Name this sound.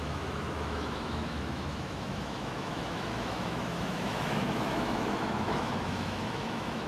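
road traffic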